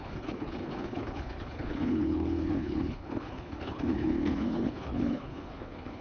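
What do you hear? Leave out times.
Dirt bike engine revving in short bursts.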